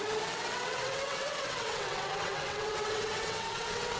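Mercedes-Benz W140 S600's V12, fitted with a Brilliant aftermarket exhaust, accelerating through a road tunnel. The revs climb, fall as it shifts up about one and a half seconds in, then climb again in the next gear.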